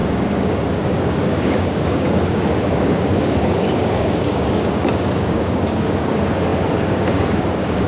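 Steady wind noise on the microphone over small harbour waves lapping at a boat's side, with one brief sharp click about four and a half seconds in.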